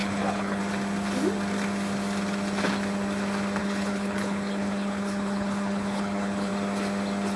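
Steady low mechanical hum, even in level, with a few faint clicks. No distinct splash or whoosh stands out when the boiling water is flung into the frozen air.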